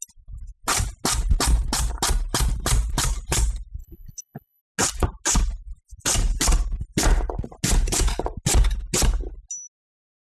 Sound effects > Objects / House appliances
Knife slicing a carrot at different speeds - low, medium and fast. Recorded with Zoom H6 and SGH-6 Shotgun mic capsule.